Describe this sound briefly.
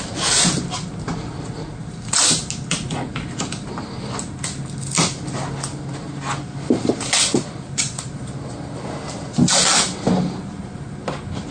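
Yellow automotive masking tape being pulled off the roll and torn into short strips.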